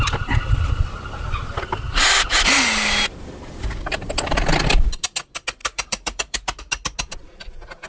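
Hand tools at work on motorcycle crash bars: a few short scraping and noisy bursts, then a ratchet wrench clicking rapidly, about ten clicks a second, for nearly three seconds as bolts are run in.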